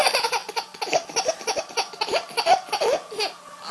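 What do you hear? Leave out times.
A baby laughing in quick, repeated bursts of pitched laughter.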